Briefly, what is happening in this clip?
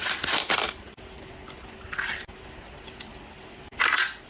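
Plastic bottles knocking and clicking as they are set down on a shelf.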